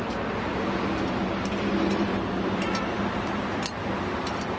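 Metal tongs clicking lightly against a steel egg-bread mold as the loaves are lifted out, several separate clicks over a steady low hum.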